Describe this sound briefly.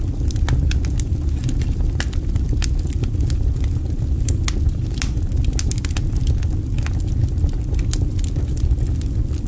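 Wood fire crackling: irregular sharp pops and snaps over a steady low rumble.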